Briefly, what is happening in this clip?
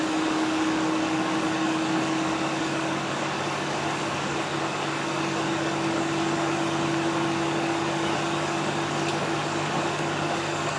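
Diesel train running, heard from inside the car.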